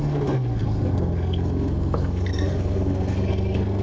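Vehicle engine running, heard from inside the cabin: a low drone that drops in pitch about half a second in and then holds steady.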